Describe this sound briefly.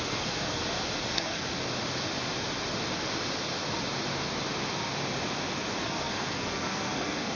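Steady rush of Ravana Falls, water cascading down tiers of rock, heard as an even wash of noise.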